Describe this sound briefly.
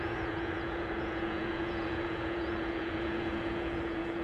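Boeing 747-400F freighter taxiing, its four jet engines running at low power: a steady whine over a continuous rushing drone.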